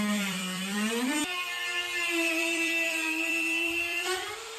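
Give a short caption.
Corded high-speed rotary tool cutting through a fiberglass fender.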